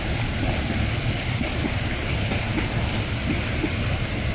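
Steady rushing of a waterfall pouring into a rock pool, with a heavy low rumble underneath.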